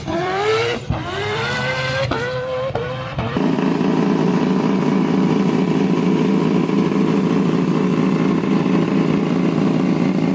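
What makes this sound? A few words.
car engine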